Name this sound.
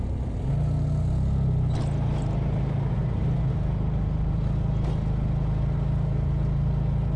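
car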